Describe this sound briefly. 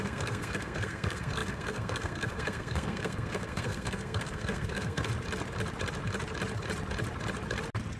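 A 1925 Lister Model A hopper-cooled single-cylinder stationary engine running steadily, with a fast mechanical clatter.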